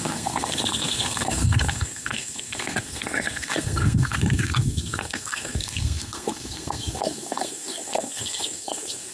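A large dog gnawing and chewing on a bone, with irregular sharp crunches and wet mouth smacks and a few heavier low thuds.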